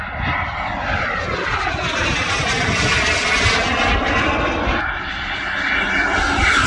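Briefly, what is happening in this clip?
Turbine engine of a radio-controlled model jet flying past.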